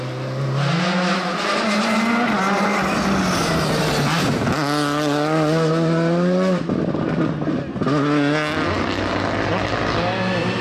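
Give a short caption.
Several rally cars racing uphill one after another, their engines revving hard and climbing and falling in pitch through repeated gear changes.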